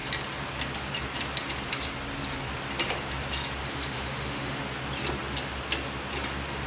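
Light, irregular metallic clicks and scrapes as a flat-blade screwdriver pries the old steel pad hardware clips off a 2006 Chevrolet Trailblazer's rear brake caliper bracket, over a steady low hum.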